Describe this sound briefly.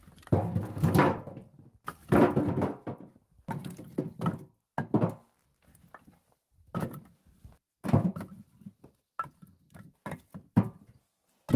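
Split birch firewood logs being dropped one after another into a wheelbarrow: a series of irregular wooden thunks and knocks, a few with a short ringing clatter.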